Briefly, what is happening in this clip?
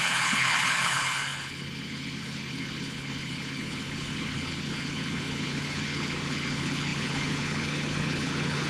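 John Deere 8320RT tracked tractor's 9-litre six-cylinder PowerTech diesel running steadily under load while pulling a plough through the field.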